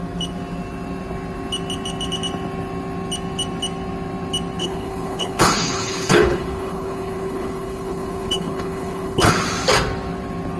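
A steady low electrical hum with faint scattered ticking, broken by four sharp knocks in two pairs, about five and nine seconds in.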